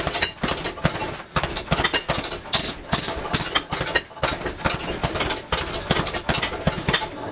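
Gloved punches hitting a heavy bag, several blows a second in uneven flurries, stopping shortly before the end.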